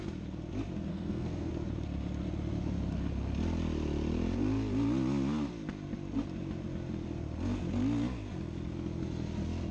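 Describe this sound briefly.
Dirt bike engine being ridden hard, its pitch rising and falling with the throttle the whole time, with knocks and rattles from the bike crossing a rough dirt trail.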